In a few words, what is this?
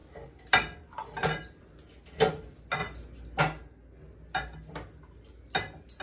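utensils on dishes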